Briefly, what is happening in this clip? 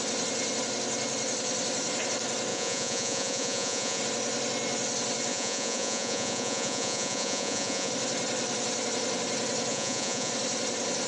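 A motor runs steadily with an engine-like drone and a fine, even pulse.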